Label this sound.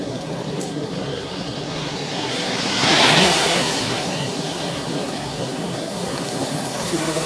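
vehicle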